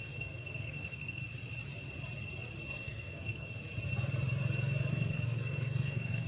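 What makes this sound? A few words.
insect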